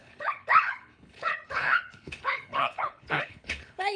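A young girl imitating a chicken: a run of short clucking calls, about two a second.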